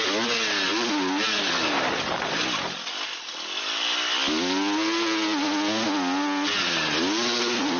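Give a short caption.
Motocross bike engine, heard from the rider's helmet, revving up and down as the rider works the throttle through the gears, with wind rushing on the microphone.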